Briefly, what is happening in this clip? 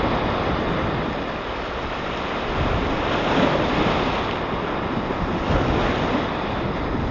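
Small sea waves breaking and washing over a rocky shoreline.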